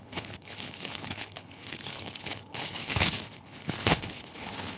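Metallic foil gift wrap crinkling and crackling as hands untie it and pull it open. There are two louder crackles, one about three seconds in and one about a second later.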